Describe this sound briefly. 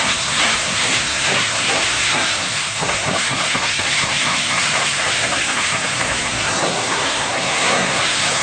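Hot-water pressure washer jet spraying against a minibus's metal side panels: a steady hiss of spray, with a steady low hum underneath.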